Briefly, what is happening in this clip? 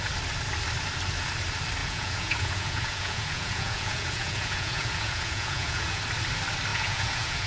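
Chicken pieces sizzling steadily in hot oil in a pot, over a low steady hum.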